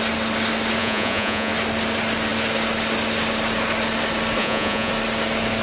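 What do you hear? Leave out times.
Hydraulic cardboard baler running: a steady machine noise from its motor and hydraulic pump.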